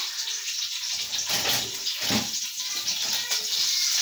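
Steady watery bubbling from a pot of fish stock with catfish and stockfish, with one soft knock a little past halfway.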